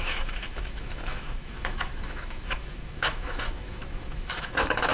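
Pages of a thin stapled paper booklet being turned by hand: a few short, irregular paper flicks and soft rustles, with a slightly longer rustle near the end.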